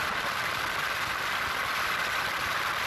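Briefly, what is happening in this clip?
Steady running noise of a road vehicle in motion, heard from on board: engine, tyre and wind noise with no sharp events.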